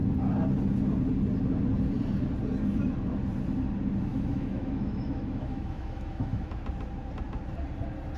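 Isumi Railway Kiha 350 diesel railcar running on the line, its engine drone fading about six seconds in as the car slows to a stop, leaving a low rumble. A single sharp click comes near the end.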